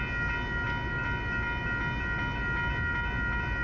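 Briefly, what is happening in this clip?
Approaching freight train's multi-chime locomotive horn sounding the grade-crossing signal (long, long, short, long), the last note sliding down in pitch as the locomotive passes. Under it a railroad crossing bell rings steadily.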